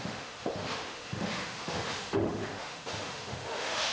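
Footsteps on a hard floor, a step about every half to two-thirds of a second, with dull thuds.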